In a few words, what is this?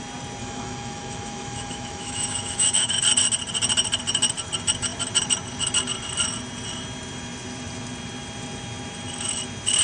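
tool grinder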